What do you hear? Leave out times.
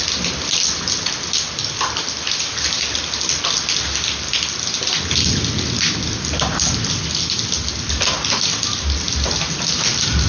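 Heavy rain falling steadily, with drops spattering close to the microphone.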